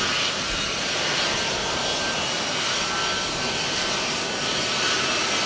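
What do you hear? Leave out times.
Jet engines of a Boeing C-17 Globemaster III running on the airfield, a steady rushing noise with a high whine, growing gradually louder.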